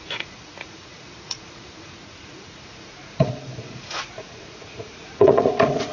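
Steel tin snips being handled and set down on a wooden tabletop: a few faint clicks, then a clack with a brief metallic ring a little past halfway, and a louder cluster of knocks and ringing near the end.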